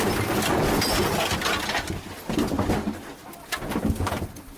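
Rally car crashing off the road with its bonnet flipped up: scraping and knocking as it ploughs through undergrowth, dying away over the first two seconds, then scattered knocks and rustling as the stopped car settles.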